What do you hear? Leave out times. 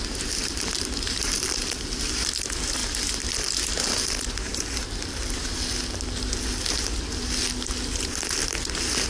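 Tall dry grass and brush rustling and crackling as a walker and a leashed wolf push through it, with irregular crunching footsteps and a few sharper snaps of stems.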